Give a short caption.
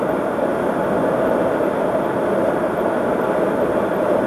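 Steady road and tyre noise of a car cruising at highway speed, heard from inside the cabin.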